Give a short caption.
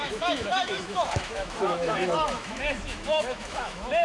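Several voices shouting and calling out across a football pitch during play, overlapping each other.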